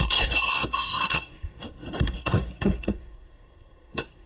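Metal scraping with a ringing note as an old steel fork tube slides down over a motorcycle steering stem, then three sharp knocks as the tube is pounded down to drive a tapered roller head bearing onto its interference fit. A lighter click follows near the end.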